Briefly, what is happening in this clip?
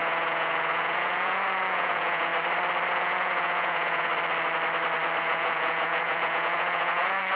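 Blade 350QX quadcopter's brushless motors and propellers whirring in flight, heard from its own onboard camera: a loud, steady buzzing hum whose pitch drifts up and down slightly as the throttle changes.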